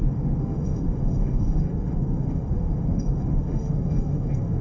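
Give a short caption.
Steady low rumble, with faint, irregular scratching from a block of cheese being grated by hand on a metal box grater.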